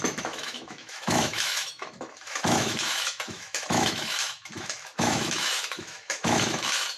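Hecht 58 cc two-stroke chainsaw cranked over by its recoil starter cord without firing, one pull about every second and a quarter, seven or so in a row. This is a cold compression test, with a gauge in the spark-plug hole and the throttle held partly open.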